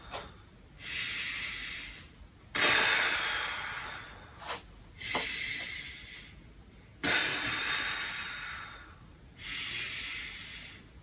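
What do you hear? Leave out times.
A man breathing slowly and deeply, the controlled counted breaths of a held stretch.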